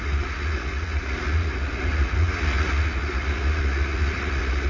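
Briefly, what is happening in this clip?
Kawasaki KLR650 single-cylinder four-stroke engine running at a steady cruise under a dirt-road ride, mixed with a heavy low rumble of wind on the microphone. The level holds steady throughout, swelling slightly at times.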